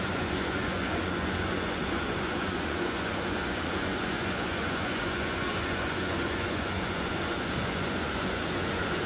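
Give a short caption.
Long bulk freight train of hopper wagons rolling past on the rails: a steady, loud rumble of wheels and wagons.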